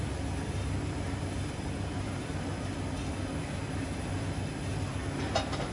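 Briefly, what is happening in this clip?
Steady low roar of a wok burner under a lidded wok of Hokkien mee.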